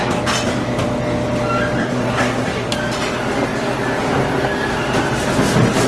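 Commercial kitchen noise: a steady hum and rumble with scattered knocks and clatter, among them a knife cutting through raw beef onto a plastic cutting board. The sharpest knock comes near the end.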